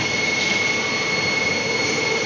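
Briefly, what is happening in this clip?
Plastic injection molding machine running during a test of a 12-cavity spoon mold: a steady machine noise with a constant high whine.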